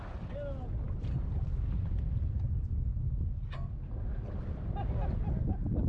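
Wind buffeting the microphone on a boat at sea, a steady low rumble with water washing along the hull. Faint voices come and go, and there is one sharp click about two-thirds of the way through.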